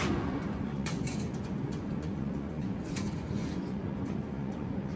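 Steady hum of commercial kitchen ventilation, with a couple of light clicks from handling inside an open combi oven.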